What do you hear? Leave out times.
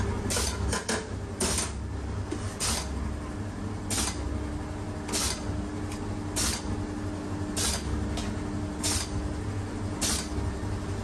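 Samosa-forming machine running.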